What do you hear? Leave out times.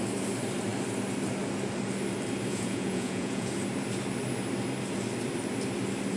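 Steady interior noise of an R142 subway car held during a delay: a constant hum with an even rush of air from the car's ventilation and onboard equipment.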